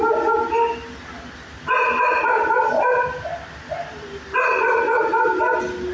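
Dog barking and yipping in three bouts of about a second each, with quieter gaps between.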